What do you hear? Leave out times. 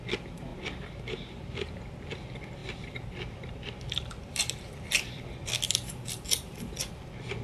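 Close-up crunching of raw celery with peanut butter being bitten and chewed.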